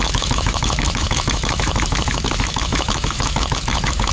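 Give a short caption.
Small electric motor of a toy-scale DIY grape juice machine running steadily with a fast, buzzing rattle as it spins the drum.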